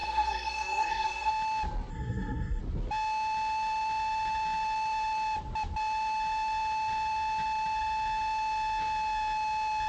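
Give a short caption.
Train whistle blowing one steady, loud note.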